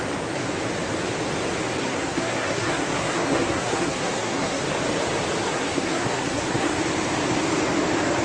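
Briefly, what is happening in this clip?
Muddy floodwater rushing steadily down a river channel: a loud, even wash of flowing water.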